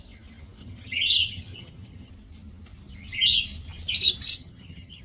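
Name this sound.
lovebird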